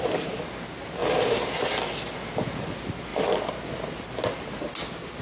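Unboxing noises from goggle packaging: a cardboard box and clear plastic tray being handled, with a louder rustle about one and a half seconds in and a few sharp clicks and taps in the second half.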